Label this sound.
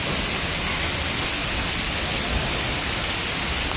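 rain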